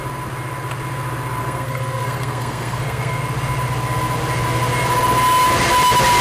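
VIA Rail F40PH-2 diesel locomotive's engine running as the passenger train approaches and passes close by, growing steadily louder. Wheel and rail noise rises near the end as the locomotive goes by.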